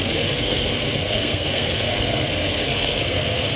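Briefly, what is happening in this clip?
Steady aircraft engine and airflow noise heard inside the cockpit of a small military trainer in flight, loud and unchanging throughout.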